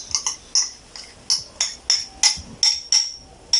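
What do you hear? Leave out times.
A small white bowl knocking and clinking against a glass mixing bowl as yogurt and ginger-garlic paste are tipped out onto meat: about a dozen sharp, ringing clinks.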